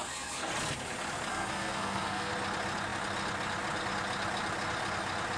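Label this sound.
truck engine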